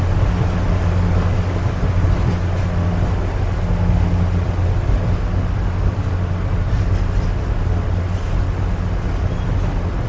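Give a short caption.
Railroad passenger coach in motion, heard from its open end vestibule.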